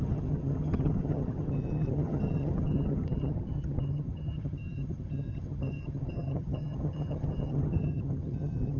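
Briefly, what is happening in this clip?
Wind buffeting the microphone of a camera in paraglider flight, with a variometer's string of short, high beeps over it, the sound it makes in rising air.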